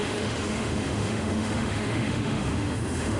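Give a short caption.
Double-stack intermodal freight train's well cars rolling past at close range: a steady, loud rumble of steel wheels on the rails.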